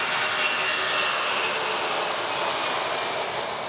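Boeing C-17A Globemaster III's four turbofan engines running as the transport rolls past along the runway: steady jet noise with a faint high whine, easing off slightly near the end.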